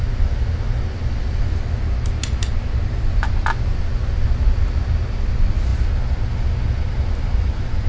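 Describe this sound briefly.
Small metallic clicks of tweezers picking pins and springs out of a brass lock plug and setting them in a plastic pin tray.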